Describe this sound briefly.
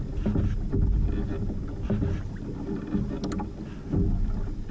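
Water slapping and splashing against a Hobie kayak's hull as it moves over a light swell, with wind rumbling on the microphone.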